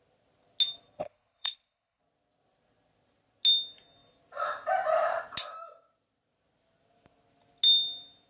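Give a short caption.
S.T. Dupont lighter's hinged metal lid being flicked open and snapped shut again and again.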